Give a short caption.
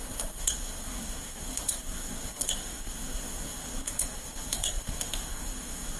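Computer mouse buttons clicking at irregular intervals, some in quick pairs, over a faint steady low hum.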